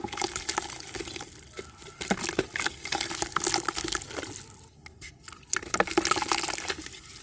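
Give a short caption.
Hands snapping and crumbling chunks of dry yellow dirt into a bucket of water.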